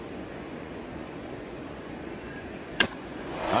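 Stadium crowd murmur, then, about three seconds in, a single sharp crack of a wooden baseball bat hitting a pitched ball for a home run, with the crowd noise swelling just after.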